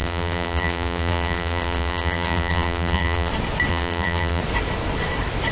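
A spoon stirring yeast and warm water in a ceramic mug, with light clinks against the mug's side at about two or three a second, over a steady hiss.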